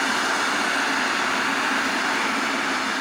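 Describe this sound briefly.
Electric multiple unit passenger train passing on a nearby track, its wheels running on the rails.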